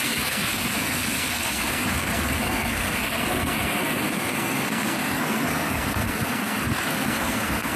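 Shallow water rushing and splashing over rocks in a small cascade, a steady even rush.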